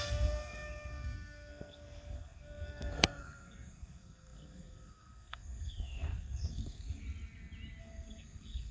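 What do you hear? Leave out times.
Small capacitor-powered electric motor and propeller of a free-flight model plane whining.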